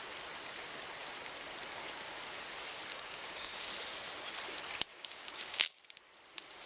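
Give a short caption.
Small fire of dry twigs crackling, with scattered sharp snaps as dry grass and twigs are handled and fed onto it, over a steady outdoor hiss.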